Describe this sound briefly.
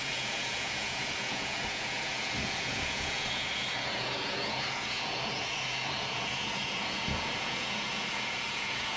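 Oxy-fuel cutting torch hissing steadily as it cuts through steel, the flame and cutting-oxygen jet blowing sparks off a rusted suspension bracket.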